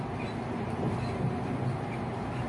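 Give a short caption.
City bus in motion: a steady drone of engine and road noise.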